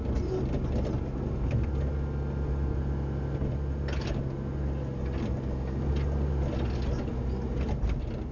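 CAT 304 CR mini excavator's diesel engine running steadily under work, with several sharp metallic clanks and rattles from the machine as it moves and levels dirt.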